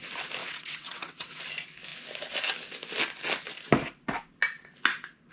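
Thin plastic bag crinkling and rustling as a vinyl figure is pulled out of its wrapping. About three and a half seconds in it gives way to a few sharp separate clicks and knocks, then goes quiet.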